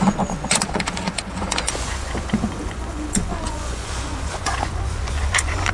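Light clicks and taps of hands working the threaded metal cable connector and panel of a Webasto heater box, spaced irregularly, over a low hum that grows stronger about four and a half seconds in.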